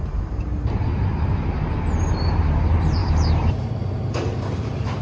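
Steady road and engine noise from inside a moving van, with a few high bird chirps partway through. About two-thirds of the way in it gives way to quieter indoor room noise with a single sharp knock.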